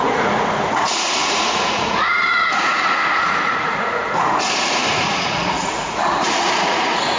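Racquetball rally: the ball is struck by racquets and thuds off the walls of the enclosed court several times, with a sneaker squeak on the wooden floor about two and a half seconds in, all over a steady background hiss.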